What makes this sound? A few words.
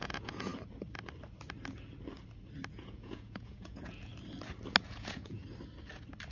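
chewing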